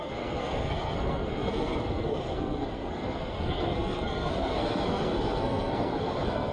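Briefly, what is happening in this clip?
Sea waves washing over shoreline rocks, with wind on the microphone.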